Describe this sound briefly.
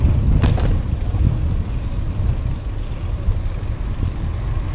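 Low rumble of wind on the microphone and road noise while riding a bicycle along a city street.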